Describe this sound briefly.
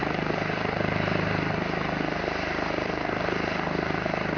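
Airbus EC145 T2 air ambulance helicopter running on the ground, its twin turboshaft engines and rotors turning at a steady speed. It gives a steady, unchanging whine over rotor and engine noise.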